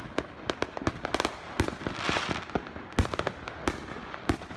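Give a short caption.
Fireworks going off.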